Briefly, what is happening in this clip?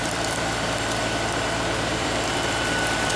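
LS XR3135 compact tractor's diesel engine running under load as the front loader bucket pushes brush and soil.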